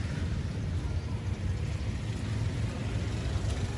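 Steady low rumble of outdoor background noise, with no single distinct event standing out.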